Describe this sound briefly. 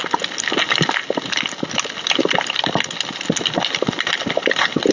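Underwater crackling of a tropical coral reef: a dense, irregular stream of sharp clicks, the snapping of shrimp among the corals.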